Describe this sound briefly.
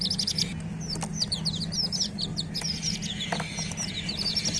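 Chicken chicks peeping continuously: rapid high-pitched peeps in quick series, one after another throughout, over a steady low hum.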